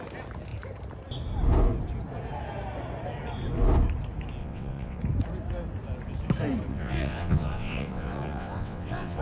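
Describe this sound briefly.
A volleyball game on asphalt.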